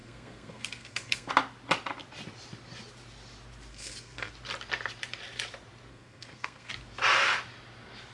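Pen writing on planner paper, with a few sharp clicks early on and scratchy strokes, then a short rustle of the paper planner being handled near the end.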